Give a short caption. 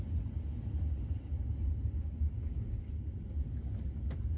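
Steady low rumble of a Volkswagen Kombi camper van driving, engine and road noise together, with a few faint clicks.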